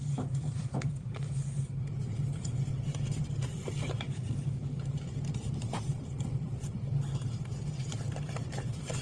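A paper twenty-dollar bill being folded back and forth by hand into tight pleats, giving soft, scattered crinkles and clicks of the paper. A steady low hum runs underneath.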